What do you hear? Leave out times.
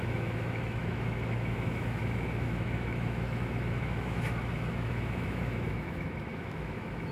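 Car engine and tyre noise heard from inside the cabin while driving: a steady low hum.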